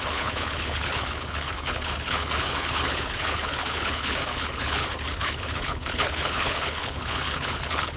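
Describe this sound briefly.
Heavy rain pelting a moving car's windshield and roof, heard from inside the cabin, over a steady low rumble of the car and its tyres on the flooded highway.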